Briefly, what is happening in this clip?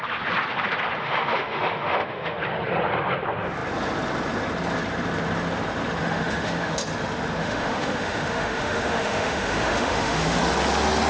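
Jet aircraft and heavy military truck sounds cut together. Jet engines pass overhead, and a Tatra truck's diesel engine runs with its pitch stepping up and down.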